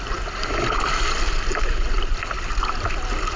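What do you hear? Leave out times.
Pool water lapping and slapping against the gutter at the pool edge, with irregular small splashes from swimmers in the lanes.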